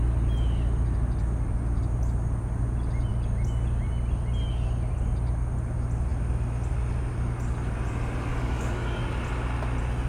Soundscapes > Urban
AmbSubn-Summer Dawn Commotion, morning commuters, distant bridge traffic, birdsong, crickets QCF Gulf Shores Alabama Sony M10
Dawn along the Gulf Coast, summer, morning commuters, distant bridge traffic, birdsong, crickets.